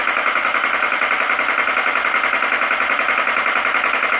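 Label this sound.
milling machine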